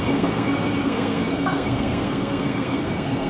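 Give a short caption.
Steady whirring hiss and hum of a stationary 651 series electric limited-express train's onboard equipment (fans and auxiliary machinery) running while it stands at the platform, with a held low hum, slowly getting quieter.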